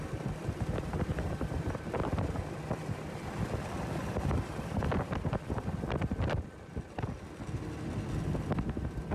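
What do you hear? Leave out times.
25 hp Johnson outboard motor running steadily under way, with the aluminium jon boat's hull knocking on the choppy water and wind buffeting the microphone.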